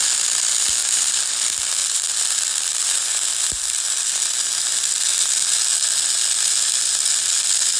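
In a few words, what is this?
welder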